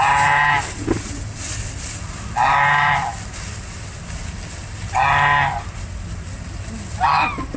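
Domestic geese honking: four drawn-out honks about two and a half seconds apart, the last one shorter.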